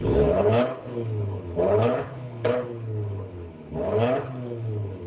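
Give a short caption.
Subaru WRX's FA20DIT turbocharged flat-four, breathing through a straight-piped catback exhaust with no muffler, blipped over and over in free revs. Each rev rises sharply and drops back.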